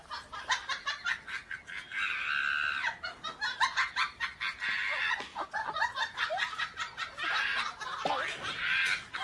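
Chickens squawking and clucking in a scuffle with a dog, with many quick knocks and scuffling noises. Two longer squawks come about two seconds in and again near the end.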